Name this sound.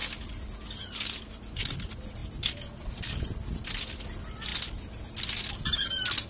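spray can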